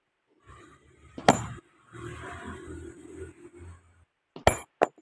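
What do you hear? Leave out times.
Sledgehammer blows on a large boulder being split by hand, each hit a sharp knock with a brief metallic ring.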